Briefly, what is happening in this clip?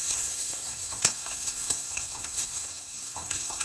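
Wire whisk stirring and scraping in a stainless steel saucepan with many quick clinks against the metal, over the steady sizzle of tomato and pepper paste frying in a butter, oil and flour base.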